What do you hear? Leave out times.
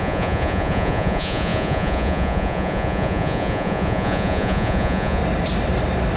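Amtrak passenger cars rolling slowly past on a curve: a steady rumble of wheels on rail with scattered clicks over the joints.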